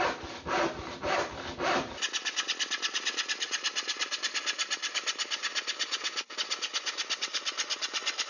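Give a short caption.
Handsaw sawing through a laminate-topped chipboard worktop.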